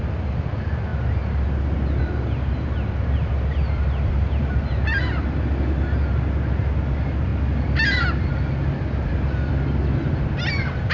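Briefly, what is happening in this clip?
Birds calling over the water: faint calls throughout.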